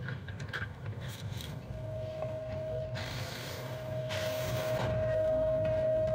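Toy RC monster truck's small electric motor and gears whining at one steady pitch, getting louder over the second half, with two short hissy scrapes in the middle and a click about half a second in.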